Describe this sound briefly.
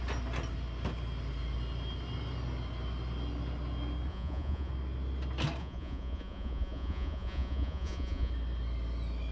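Hitachi EX125WD wheeled excavator's diesel engine running steadily while it digs and swings mud: a low drone with a faint high whine over it. A few sharp knocks break in.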